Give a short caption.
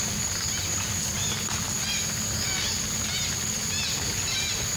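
Forest insects, crickets among them, keep up a steady high drone.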